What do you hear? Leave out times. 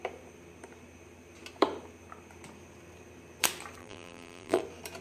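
Toggle clamp and electrode arm of a homemade spot welder being worked while a thin stainless steel sheet is shifted between the electrodes.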